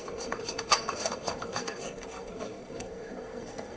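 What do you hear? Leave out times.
Light bulb being screwed into a lamp socket by hand: faint scraping and small clicks of the bulb's base turning in the threads.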